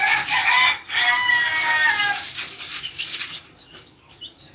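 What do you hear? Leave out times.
Month-old black chicks of an Indonesian black breed peeping as they feed.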